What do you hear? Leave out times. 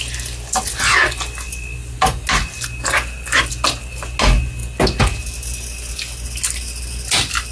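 Bean broth ladled into a pan of beans.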